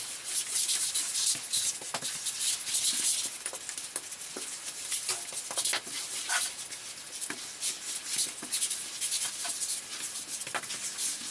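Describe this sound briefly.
Grout float and grout sponge scrubbing and scraping across a ceramic tile floor as grout is worked into the joints and wiped off, a quick run of scratchy rubs.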